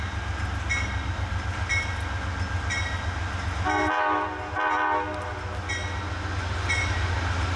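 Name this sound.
train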